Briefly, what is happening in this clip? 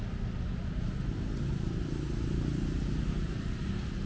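City road traffic.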